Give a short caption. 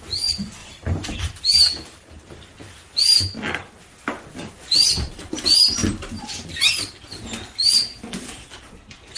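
Conure giving short, repeated chirping calls in clusters of a few at a time.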